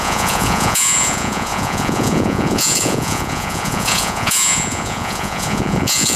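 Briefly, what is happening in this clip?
Dando 4000 cable percussion drilling rig at work.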